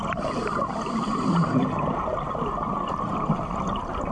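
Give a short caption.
A scuba diver breathing through a regulator underwater.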